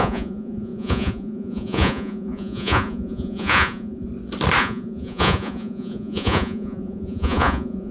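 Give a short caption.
A dull kitchen knife chopping red onion on a wooden cutting board.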